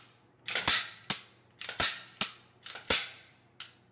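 Freshly reassembled Glock pistol being function-checked by hand: a series of sharp metallic clicks and snaps from the slide being racked and the striker being dry-fired. There are about nine clicks at roughly two a second, some in close pairs.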